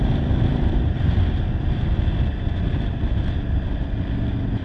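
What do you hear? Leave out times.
Yamaha Virago 750's air-cooled V-twin running under way, with wind rush, on a single-carb conversion that the owner says runs poorly.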